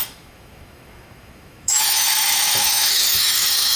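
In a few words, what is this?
brushless motor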